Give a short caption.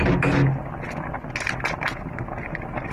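Kitchen handling sounds at the stove.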